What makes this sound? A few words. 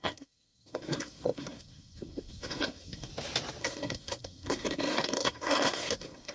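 wood striking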